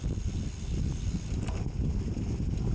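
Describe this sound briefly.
Wind buffeting the handlebar-mounted camera's microphone while riding a Canyon Grail gravel bike on a dirt trail, mixed with the tyres rolling over dirt and leaves.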